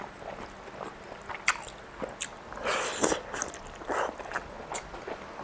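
Soft, wet chewing and biting of slippery rice noodle rolls, with scattered small clicks and a louder mouth sound about two and a half seconds in as another fold of noodle goes into the mouth.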